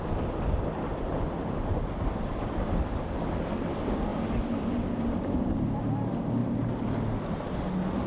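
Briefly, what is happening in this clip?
Outboard engines of center-console boats running at speed through choppy water, a steady engine drone under splashing spray and waves, with wind buffeting the microphone.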